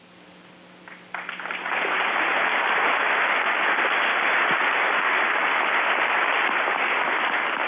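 An audience of students applauding. The applause swells in about a second in and keeps going, with a few single claps standing out near the end. It sounds thin, cut off above the upper middle range as over a voice link.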